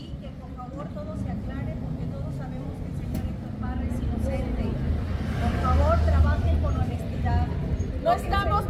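A heavy road vehicle passing on the street, its low engine rumble building steadily and loudest about six seconds in. Quiet talking runs underneath, growing clearer near the end.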